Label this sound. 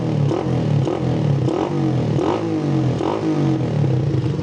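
motorcycle engine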